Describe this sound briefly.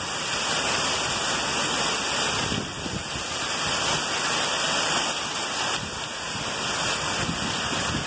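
Heavy thunderstorm downpour: a steady rush of rain, with runoff water pouring off the roof edge, and some wind.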